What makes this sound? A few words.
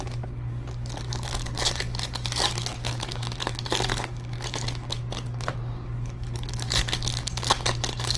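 card pack wrapper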